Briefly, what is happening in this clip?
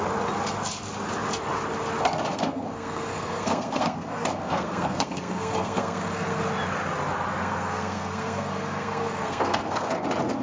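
Hydraulic excavator's diesel engine running under load, with a hydraulic whine that rises and falls as the boom and demolition shear work. Repeated sharp clanks and bangs of steel guardrail being gripped, sheared and dropped by the Okada shear are scattered throughout.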